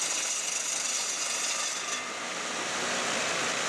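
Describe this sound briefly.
Concrete core drill running, with a wet vacuum sucking up the drilling slurry through its floor wand: a steady hiss and rush of motor and suction.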